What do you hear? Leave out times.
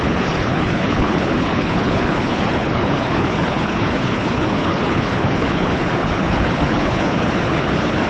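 Steady rushing noise on the open river, with a few brief knocks.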